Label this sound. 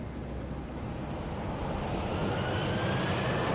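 jet airliner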